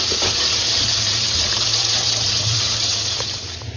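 Chicken pieces deep-frying in a wok of hot oil: a steady sizzling hiss with light crackles, cutting off shortly before the end.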